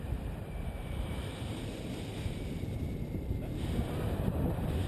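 Wind rushing over the microphone of a camera on a paraglider in flight: a steady low rumble of airflow with no break.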